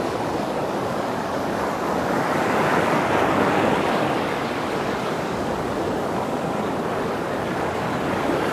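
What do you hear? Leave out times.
Heavy ocean swell breaking and rushing in white water over black volcanic rocks.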